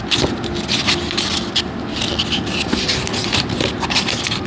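Pages of a paperback book being turned and handled: a run of light, quick paper rustles and flicks.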